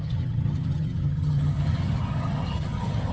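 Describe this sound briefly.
Off-road rally cars running flat out. First a prototype buggy's engine revs up and down rapidly.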